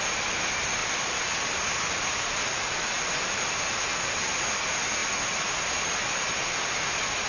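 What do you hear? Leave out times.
Homemade portable sawmill running, a steady, unbroken machine noise with a strong high hiss.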